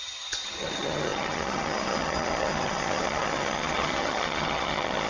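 A click about half a second in, then a small handheld gas torch burning with a steady hiss as solder is heated onto a throttle cable end.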